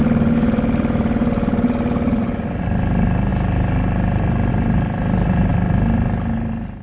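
Small outboard motor on a dinghy running steadily, its pitch easing slightly lower about two and a half seconds in, then stopping abruptly near the end.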